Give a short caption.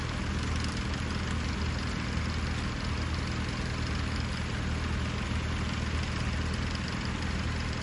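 Small vintage tractor engine idling steadily, holding an even note throughout.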